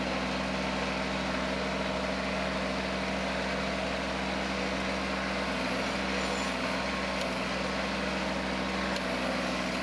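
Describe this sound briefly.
Kubota compact tractor's diesel engine running steadily as it pulls a rear-mounted ridger through soil between sugarcane rows, earthing up.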